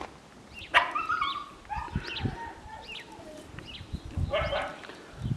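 Five-week-old Siberian Husky puppies giving short, high-pitched yips and little barks as they play, a sharp one about half a second in with a few more after it, and another group near the end.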